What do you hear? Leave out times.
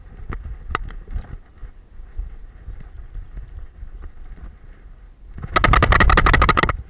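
Camera rattling in its harness mount on a running dog: a few light knocks.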